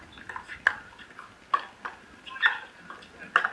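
A pickleball rally: four sharp pocks of paddles striking the hard plastic ball, a little under a second apart.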